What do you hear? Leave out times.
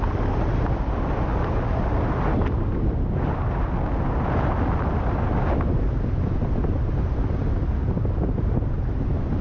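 Loud wind rush buffeting the microphone of a harness-mounted camera in flight under a speed wing, steady, with gusty swells now and then.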